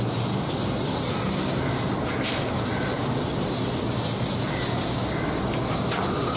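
Duster rubbing chalk off a chalkboard: a run of faint, quick wiping strokes that die away about a second before the end.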